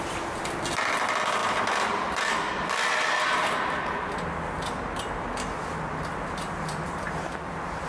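Close scrapes, knocks and rustling from someone moving with a handheld camera over a stone floor, with a louder scraping rustle about two and a half seconds in and scattered light ticks after it.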